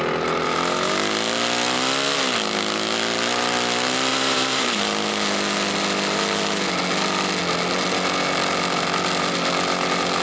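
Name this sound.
buggy engine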